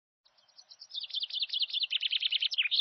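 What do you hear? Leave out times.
Bird chirps and calls.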